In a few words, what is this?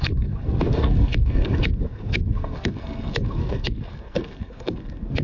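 fish bat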